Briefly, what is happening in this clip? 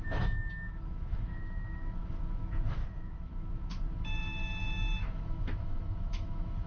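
CAF Urbos 100 tram at a stop.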